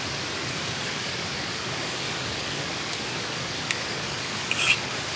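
Steady, even outdoor background hiss, with a light click about three and a half seconds in and a short clink near the end, from a spoon against a metal bowl.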